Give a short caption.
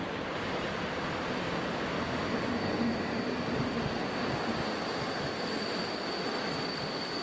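Electric locomotive and passenger coaches passing close by.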